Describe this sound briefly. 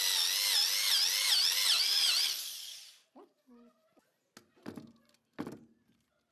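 Electric drill with a spade bit boring into wood for a door lock.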